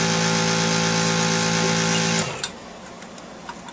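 Suction pump of an egg-retrieval (follicle aspiration) setup running with a steady hum, then switching off abruptly about two and a half seconds in, followed by a click and a few faint ticks.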